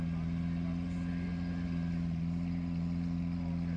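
A vehicle engine idling, a loud, even low hum that holds one pitch throughout.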